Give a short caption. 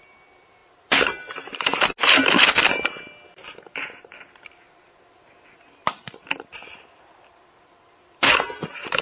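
Suppressed bolt-action .308 Win rifle firing, in three quick groups of sharp cracks and metallic clacks as the bolt is run hard between shots.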